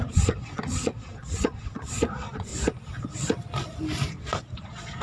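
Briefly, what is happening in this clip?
Ball bearings being loaded into a homemade PVC ball bearing toy gun.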